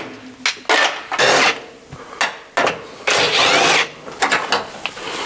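Plastic interior trim being pulled loose from a car's roof rail: several short noisy scrapes and pulls, the longest about three and a half seconds in, then a few quick clicks near the end.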